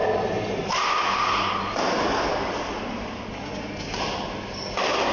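Badminton rackets striking a shuttlecock in a doubles rally: about five sharp hits roughly a second apart, each echoing briefly in the hall.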